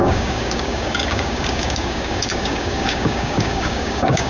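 Small reel parts being handled and fitted into a spinning reel body: scattered light clicks and taps, with a louder knock just after the start and another near the end.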